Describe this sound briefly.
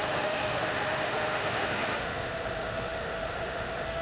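Revlon Salon 360 Surround Styler hair dryer running: a loud, steady rush of air with a steady whine from the motor.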